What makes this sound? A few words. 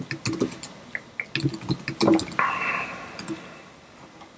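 computer mouse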